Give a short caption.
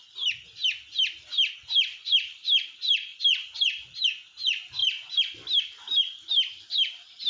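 12-day-old Australorp chick peeping loudly and insistently.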